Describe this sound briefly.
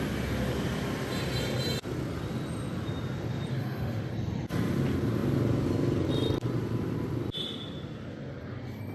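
Busy motorbike and scooter street traffic, with engines running and horns beeping now and then.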